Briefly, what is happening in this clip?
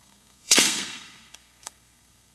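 Six suppressed .308 Winchester shots from a bolt-action rifle fitted with a Rugged Suppressors Surge 762 in its short K configuration.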